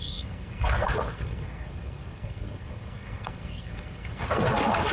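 Hooked fish thrashing at the water's surface close to the bank, splashing twice: a short splash about a second in and a longer, louder one near the end.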